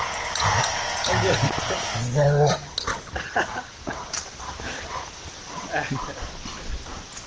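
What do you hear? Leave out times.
A Rottweiler and a Cane Corso play-fighting.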